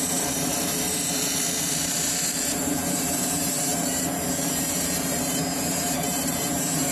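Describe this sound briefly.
Fiber laser engraver marking metal handcuffs: a steady buzzing rasp from the beam on the metal.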